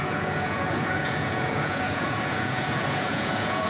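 A 550-ton servo-driven hydraulic injection moulding machine running, giving a steady mechanical hum with a few faint steady tones and no distinct knocks.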